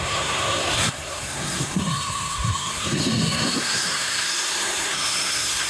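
Cordless drill boring a drainage hole through the bottom of a plastic plant pot with a large bit. A short rough hiss comes first, then the motor's whine climbs in steps as it speeds up, and it cuts off suddenly near the end.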